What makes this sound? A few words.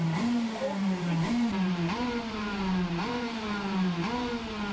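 kart engine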